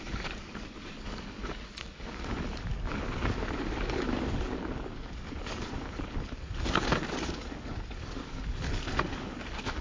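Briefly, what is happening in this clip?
Mountain bike descending a rough, wet dirt trail, heard from a mounted action camera: a continuous rumble of wind and tyres with frequent rattles and knocks from the bike over bumps and roots.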